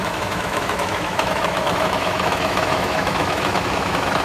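Vertical milling machine running, its end mill cutting into a small metal locking-bolt pin held in a vise: a steady machining noise, with a higher steady tone joining about one and a half seconds in.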